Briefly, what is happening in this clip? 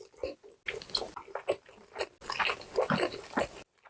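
Close-miked chewing of a mouthful of food, with many quick crunchy bites in close succession.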